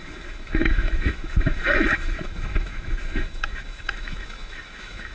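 Green plastic sled scraping and sliding over snow as it is pulled by a rope, with crunching footsteps in snow and a few sharp knocks. It starts about half a second in and eases off toward the end.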